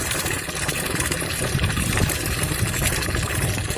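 A stream of tap water pouring into a filled tub, a steady splashing rush.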